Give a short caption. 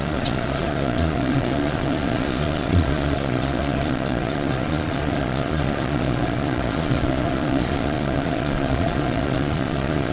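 Steady low mechanical hum in the room, with two small clicks of tweezers and plastic model parts being handled.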